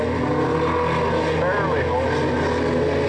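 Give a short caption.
A field of Hornet-class four-cylinder compact cars racing on a dirt oval. Several engines are heard at once, their pitch rising and falling as they accelerate out of the turns and lift going into them.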